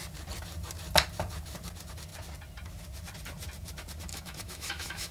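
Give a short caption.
A fish-scale stencil sheet being handled and rubbed down by hand.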